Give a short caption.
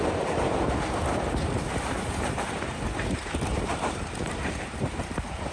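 Passenger train running, its carriage wheels clattering over the rail joints in a steady clickety-clack, as it crosses a railway bridge.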